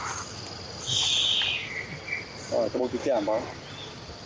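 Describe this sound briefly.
Outdoor ambience: a faint steady high insect drone.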